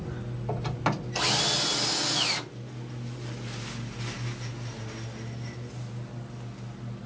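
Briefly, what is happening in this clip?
Power drill driving screws into lumber boards.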